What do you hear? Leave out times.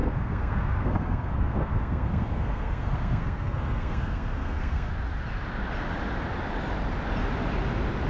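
Steady low rumble of a car driving in traffic.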